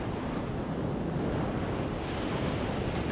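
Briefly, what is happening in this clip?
Ocean surf breaking and washing over the shallows: a continuous loud rush of water that swells and eases as the waves come in and draw back.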